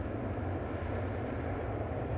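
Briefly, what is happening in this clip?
Boeing 747-8F's four GEnx turbofan engines running as the freighter taxis and turns on the runway: a loud, steady jet rumble and rush.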